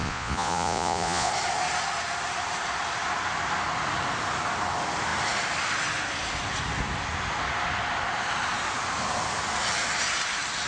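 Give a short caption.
Jet airliner's engines during a landing.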